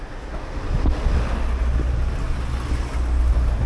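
Wind rumbling on a handheld camera's microphone, with the hiss of a car driving past on the street, building over a few seconds and peaking near the end; one faint click about a second in.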